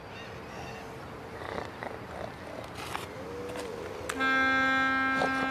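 A factory works siren starts abruptly about four seconds in and holds one loud, steady pitch, the signal that marks the start of the morning. Before it there is only faint background noise.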